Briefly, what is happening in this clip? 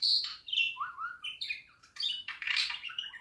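Budgerigar warbling: a continuous run of chirps, whistles, clicks and scratchy notes, with brief pauses.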